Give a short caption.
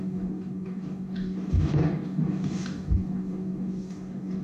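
Someone chewing a mouthful of crunchy Eggo waffle cereal in milk: a long run of small crisp crunches.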